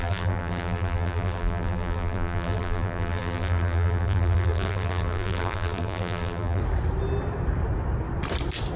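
A handheld slingshot trigger release firing: two sharp snaps close together about eight seconds in as the trigger lets go of the pouch and the bands fly forward. There is a single click at the very start, as the trigger is set on the pouch.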